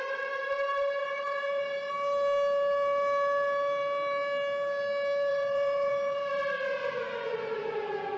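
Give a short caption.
Civil defense siren sounding.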